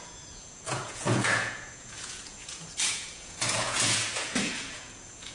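Handling noise of small plastic items on a tabletop: rustling and knocking in bursts, with one sharp click about two and a half seconds in.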